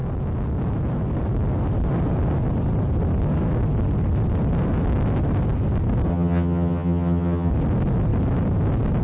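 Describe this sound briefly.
Road and wind noise of a moving vehicle on a highway, heard from on board.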